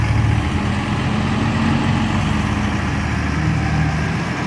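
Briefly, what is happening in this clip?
John Deere 6140R tractor's six-cylinder diesel engine running steadily.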